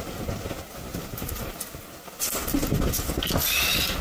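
Mouth sounds of eating rice by hand: quiet at first, then a run of wet smacking and chewing clicks from about halfway through, with a short high tone near the end.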